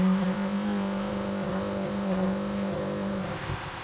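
1885 Hilborne L. Roosevelt pipe organ holding a quiet, sustained chord of plain, almost pure tones, its lowest note changing about a second in. The chord is released shortly before the end, leaving church reverberation.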